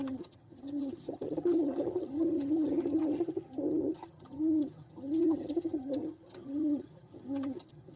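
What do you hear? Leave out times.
A flock of domestic pigeons cooing, many low, rolling coos overlapping and repeating in a steady rhythm.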